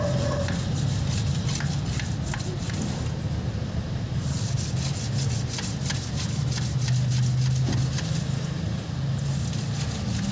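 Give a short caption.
A thin steel rod cut from a wiper blade jabbed rapidly up and down inside the tubes of a truck radiator core to scrape them clear.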